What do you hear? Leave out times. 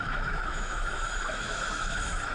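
Scuba diver breathing through a regulator underwater.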